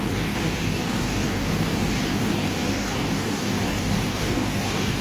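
Steady, even rushing hiss of running water in the aquarium, as from its filter return.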